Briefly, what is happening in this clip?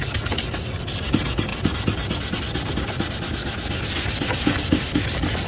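Sandpaper rubbing back and forth across a plastic headlight lens in steady scratchy strokes.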